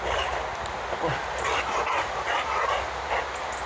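Boxer dog making a run of short, breathy excited sounds, a few each second, as it greets a person happily.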